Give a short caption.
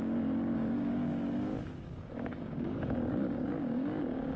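Enduro dirt bike engine running under the rider as it is ridden along a dirt trail, the revs rising and falling with the throttle.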